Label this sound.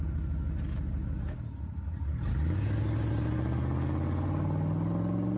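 car engine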